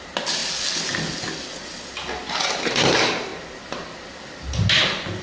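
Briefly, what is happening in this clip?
Kitchen handling sounds at a stove: a wooden cooking stick knocking and scraping against a stainless steel saucepan, and a plastic butter tub being handled. There are a few sharp clicks early on and rustling scrapes.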